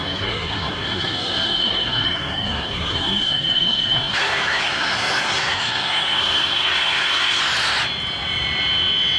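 English Electric Canberra jet being started on its Rolls-Royce Avon cartridge starter. About four seconds in, the cartridge fires with a loud rushing hiss lasting nearly four seconds, which cuts off abruptly, while the turbine's whine sweeps up in pitch. A steady high jet whine runs underneath throughout.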